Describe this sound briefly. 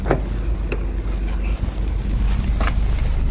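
Steady low rumble of wind on the microphone.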